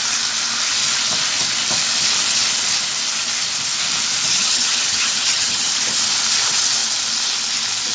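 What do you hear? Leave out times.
Thick slices of pork searing in a little oil in a pan, with a steady sizzle.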